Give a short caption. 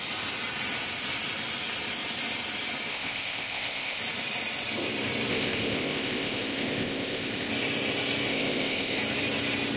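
Plasma cutter torch cutting through rain-wet sheet steel: a loud, steady hiss of the arc and air jet.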